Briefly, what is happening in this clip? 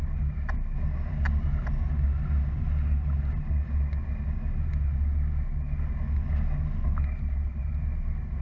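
Steady, loud wind rumble buffeting the camera microphone as a paraglider flies along, with scattered faint clicks.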